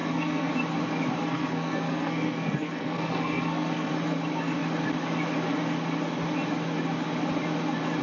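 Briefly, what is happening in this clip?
Fire truck's diesel engine running steadily, a constant low drone.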